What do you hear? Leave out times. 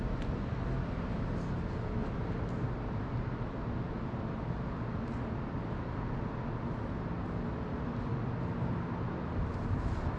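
Steady outdoor rumble of road traffic, with a faint engine hum running through it.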